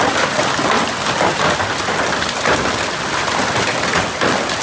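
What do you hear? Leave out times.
Heavy hail falling: a steady, dense clatter of countless small impacts.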